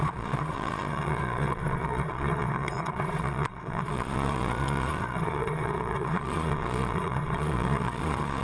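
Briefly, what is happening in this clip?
A rock bouncer buggy's rear-mounted stroked LS V8 runs hard and loud without a break, heard from inside the open tube-chassis cab. The engine note wavers as the throttle is worked.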